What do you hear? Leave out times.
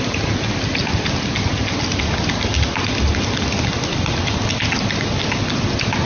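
Miniature dachshund chewing and gnawing a raw lamb shank: faint, irregular clicks of teeth on meat and bone.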